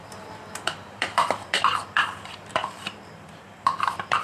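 A spoon clicking and tapping irregularly against a nonstick pan as milk cream is stirred into thick custard, in two bunches of quick clicks.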